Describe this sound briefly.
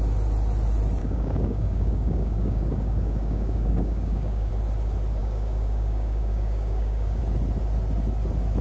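Small transport boat's engine running steadily, a loud low hum with a steady drone above it.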